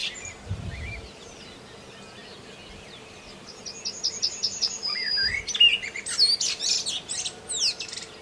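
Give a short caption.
Songbirds singing.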